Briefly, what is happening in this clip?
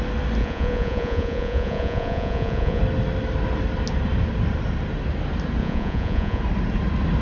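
A passing train makes a steady low noise throughout, while a few steel tongue drum notes are struck one after another and left ringing over it.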